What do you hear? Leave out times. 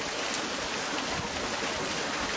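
Water rushing steadily through a canal lock's sluices, an even hiss with no break.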